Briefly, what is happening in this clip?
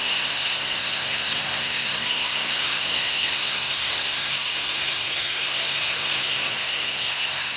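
Corded electric angle grinder running continuously against a caboose's rusty riveted metal roof, grinding off old paint and rust ahead of primer. It makes a loud, steady grinding noise with a high motor whine that wavers slightly in pitch.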